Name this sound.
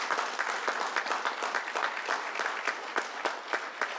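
applause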